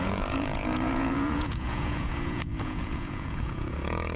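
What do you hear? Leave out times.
Motocross dirt bike engine revving hard and backing off again and again.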